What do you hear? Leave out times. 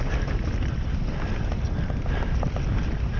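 Wind buffeting the microphone of a camera on a mountain bike riding fast down a dirt forest trail, with tyres running over the dirt. Scattered clicks and knocks come from the bike rattling over bumps.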